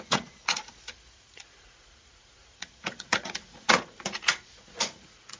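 Irregular plastic clicks and taps from hands working the battery compartment cover on the underside of a 2006 Hess toy truck, snapping the cover in place.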